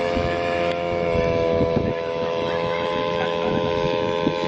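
Kite hummers droning: several steady overlapping tones form a chord over gusty wind rumble on the microphone. The drone cuts off abruptly near the end.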